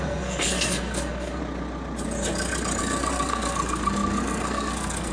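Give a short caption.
Skid steer loader's engine running steadily while the machine drives, heard from inside the operator's cab.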